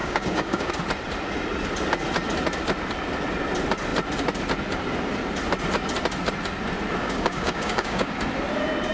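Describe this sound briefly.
Steam-hauled train passing close by, wheels clattering rhythmically over the rail joints.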